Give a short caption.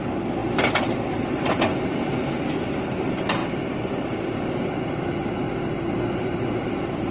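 JCB 3DX backhoe loader's diesel engine running steadily under load while it loads gravel into a steel tractor trolley.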